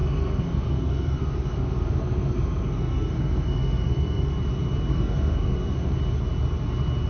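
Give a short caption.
Helicopter cabin noise.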